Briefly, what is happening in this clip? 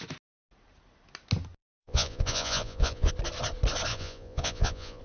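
Pen scratching on paper in two stretches.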